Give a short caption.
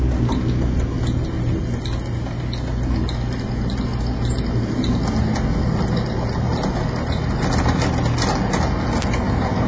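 OO gauge model Class 14 diesel locomotive running on the layout with its parcels train.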